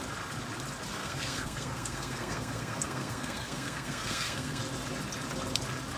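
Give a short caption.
Rain falling in a steady hiss, with scattered drips and light clicks.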